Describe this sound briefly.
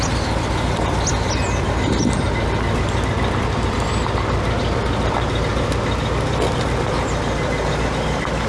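A car engine idling steadily.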